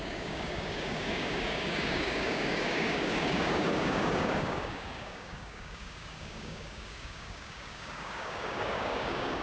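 Small surf washing up a sand beach: one wave's wash swells and falls away sharply about five seconds in, and the next surges in near the end. Wind rumbles on the microphone.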